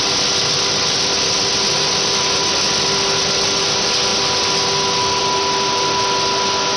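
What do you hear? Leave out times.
PET bottle recycling line running, its blowers and air-drying system making a loud, steady rush of air with a few steady whines.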